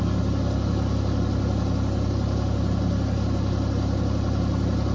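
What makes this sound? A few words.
skid steer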